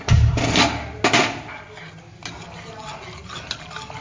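Steel ladle stirring thick dalia in an aluminium pressure-cooker pot, clinking and scraping against the metal. A louder cluster of knocks and rumble comes in the first second and a half, then the stirring goes on more quietly with scattered clicks.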